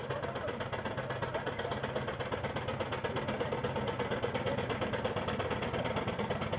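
4-inch scale Fowler traction engine under way, its steam exhaust chuffing in a fast, even beat of about seven a second.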